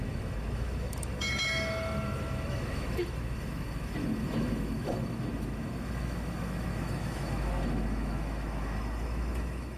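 Heavy tanker truck's diesel engine running low and steady as it crawls through deep potholes, with several sharp knocks along the way. A brief high-pitched tone sounds about a second in.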